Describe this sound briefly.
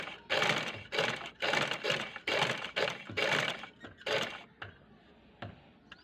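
Firdaus sewing machine stitching a round seam that sets a sleeve into a kameez armhole.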